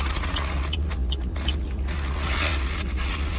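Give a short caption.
Black leather gloves creaking, scraping and rubbing as they are pulled on and handled.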